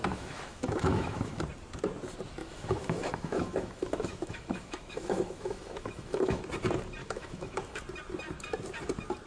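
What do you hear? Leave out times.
Irregular plastic clicks, snaps and knocks as the glass element of an Audi Q7 exterior mirror is worked loose from its housing by hand and the plastic mirror parts are handled on a tool cart.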